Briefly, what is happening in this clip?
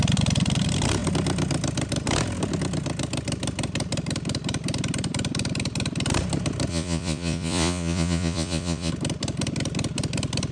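Harley-Davidson XL1200X Forty-Eight's 1200 cc air-cooled V-twin running loud through unbaffled straight-pipe exhaust. It idles steadily.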